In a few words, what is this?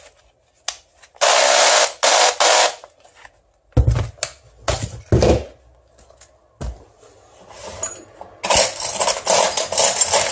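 cordless drill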